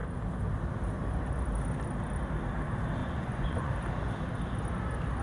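Steady rumble of a car's engine and tyres while driving, heard from inside the cabin.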